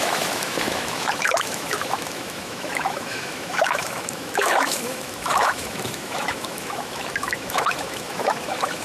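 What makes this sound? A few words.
footsteps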